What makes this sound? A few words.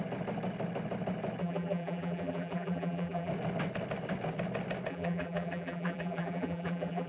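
engine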